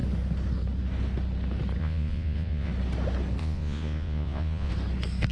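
Steady low rumble of wind buffeting the microphone, with a few faint clicks near the end.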